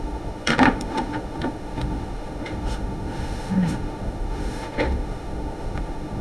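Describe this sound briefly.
Marker pen writing on a paper legal pad: faint scratches and squeaks of the pen strokes.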